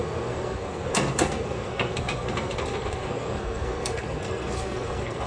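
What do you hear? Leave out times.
An egg frying in hot oil in a small frying pan, sizzling steadily.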